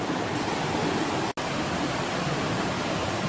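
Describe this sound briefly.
Steady rushing of a flowing river.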